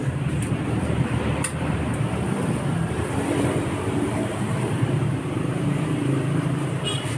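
Steady low rumble of motor traffic or a running vehicle engine. Two sharp metallic clicks, about two seconds in and near the end, come as locking pliers work the bicycle's bottom bracket cup.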